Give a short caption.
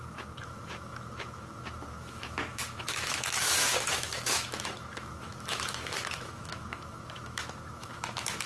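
Plastic wrapper of a family-size Oreo Thins cookie package crinkling in irregular bursts as it is handled and its reclosable flap is pressed shut.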